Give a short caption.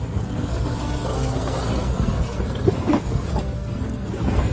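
Steady low rumble of wind buffeting the microphone.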